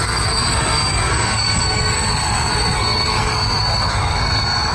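Electric RC Corsair model airplane flying past: a thin, high motor-and-propeller whine that falls slightly in pitch, over a steady low rumble.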